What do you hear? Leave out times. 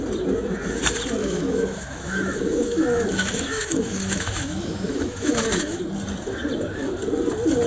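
A loft of domestic pigeons cooing all at once, many low overlapping coos forming a continuous warbling chorus.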